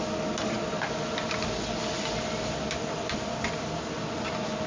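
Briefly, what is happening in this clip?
A metal spoon clinking and scraping against an aluminium sauté pan in irregular taps as ground chicken is stirred and tossed, over a steady kitchen hum.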